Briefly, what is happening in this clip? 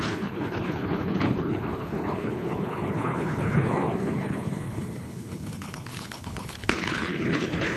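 Rocket-motor roar of an M28A1 reduced-range practice rocket launched from a HIMARS: a loud, continuous rushing rumble.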